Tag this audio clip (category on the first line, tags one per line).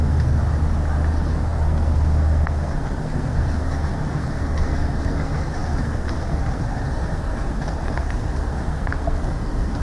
Soundscapes > Nature
soundscape
nature
artistic-intervention
Dendrophone
raspberry-pi
alice-holt-forest
modified-soundscape
phenological-recording
field-recording
data-to-sound
weather-data